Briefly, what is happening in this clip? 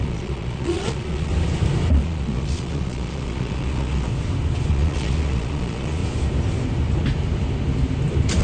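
Low steady rumble of a moving elevator car, with a few scattered knocks and clicks.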